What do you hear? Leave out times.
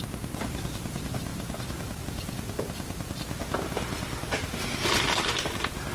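Small metal clicks and rattles as a test dial indicator and its magnetic-base arm are set against a lathe spindle nose.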